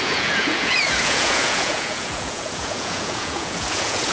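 Steady rush of ocean surf, waves washing without a break, with a few faint high chirps about a second in.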